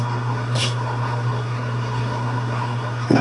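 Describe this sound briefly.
Plastic bag and packaging being handled: a couple of brief soft rustles.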